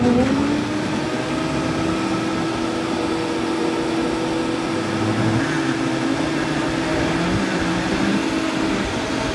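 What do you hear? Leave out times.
High-speed Vitamix blender motor running at full speed, blending a full jar of fruit and greens into juice. It is a loud, steady whine over whooshing blade noise.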